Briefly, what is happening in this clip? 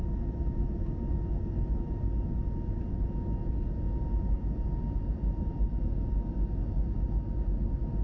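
Steady roar of an Airbus A321neo's Pratt & Whitney geared turbofan engines and rushing air, heard from inside the cabin during the climb.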